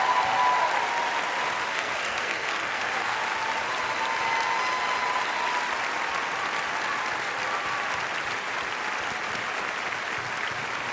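A large audience applauding in a dense, steady wash of clapping, with a few voices calling out over it at first; it is loudest at the start and eases off a little.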